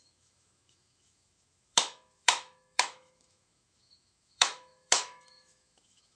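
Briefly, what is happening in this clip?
Mallet striking a wooden block held against a pilot shaft bushing, driving the bushing into the crankshaft of a 390 cubic-inch engine.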